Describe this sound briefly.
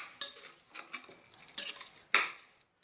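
Steel slotted spatula scraping and stirring soaked basmati rice into frying masala in a pressure-cooker pot: about six uneven strokes, two of them louder scrapes, over a faint sizzle.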